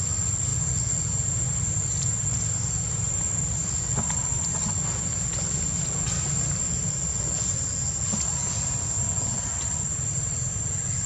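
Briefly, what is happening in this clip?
Insects buzzing in one steady high tone, with a low rumble beneath.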